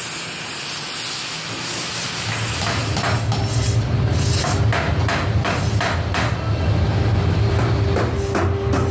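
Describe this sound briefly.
An oxy-fuel cutting torch hissing as it cuts through a steel axle shaft.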